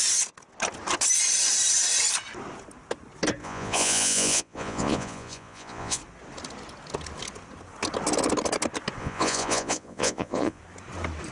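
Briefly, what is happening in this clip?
Workshop metalwork on a truck body: scattered metal knocks, clicks and rattles of tools and parts, broken by bursts of a corded handheld power tool running with a whine.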